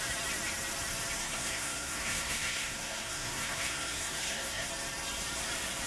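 Rotary carving tool with a small sanding drum running steadily with a whine while it sands a wood carving. Under it is the rush of a vacuum pulling dust away through a hose at the tool's tip.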